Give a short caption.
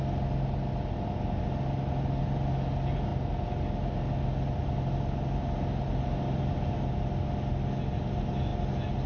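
Single-engine light aircraft's engine and propeller running steadily in flight: a constant low hum that holds the same pitch throughout.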